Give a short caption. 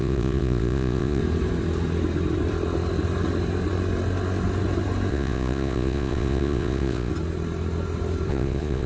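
Diablo supermoto motorcycle engine on a road ride.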